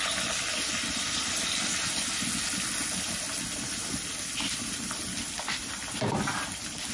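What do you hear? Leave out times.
Beaten egg and sausage sizzling in a wok, with a metal spoon knocking and scraping against the pan a few times.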